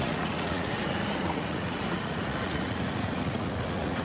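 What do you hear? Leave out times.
Street traffic: motorcycles and other vehicles running past in a steady engine-and-road rumble.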